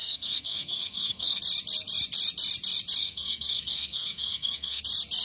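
Kecial kuning white-eye calling in an unbroken run of high, evenly repeated notes, about four a second: the sustained 'ngeker' call that bird-keepers play as training audio.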